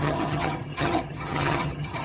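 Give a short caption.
Hand-held turning tool cutting a spinning wooden vase blank on a wood lathe: a continuous rasping scrape of the tool shaving the wood, with the lathe running underneath.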